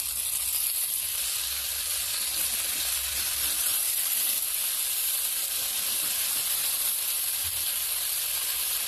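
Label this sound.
frying fish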